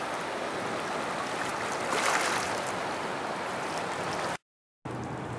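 Rushing water of a river in flood, a steady hiss of fast, muddy current running at three or four times its normal flow, with a brief swell about two seconds in. The sound cuts out for about half a second near the end, then the same rushing resumes.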